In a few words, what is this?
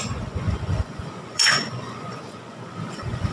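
cooking pot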